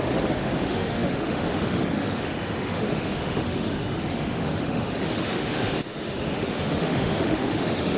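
Ocean surf washing onto a sandy beach, a steady rushing noise, with wind buffeting the microphone. The sound drops out sharply for a moment about six seconds in.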